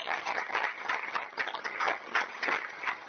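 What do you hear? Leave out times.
Audience applauding, with sharp individual claps standing out above the general clapping.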